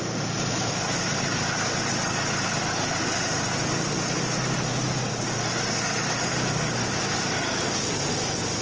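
Snowmobile engine running steadily at travelling speed: a constant low drone under a rushing noise, with no change in pace.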